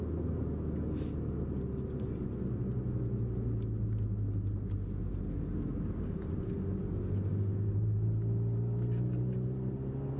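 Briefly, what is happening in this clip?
1997 Honda Civic's four-cylinder engine heard from inside the cabin while driving. Its pitch climbs.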